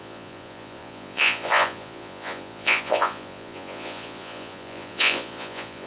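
Mouse-shaped cat toy on a cord clattering against a wooden floor in short, sharp knocks as it moves and is batted: two pairs a second or so apart, then a single knock a couple of seconds later.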